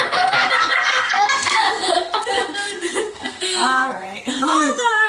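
Human laughter: a run of quick chuckles, then a few longer drawn-out laughing sounds near the end.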